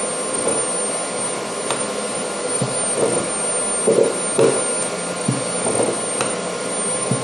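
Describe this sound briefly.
Mitsubishi MELFA RV-3SB six-axis robot arm running as it draws with a pen: a steady whirring hum from its servo drives, with frequent small irregular clicks and taps as the arm moves and the pen works on the paper.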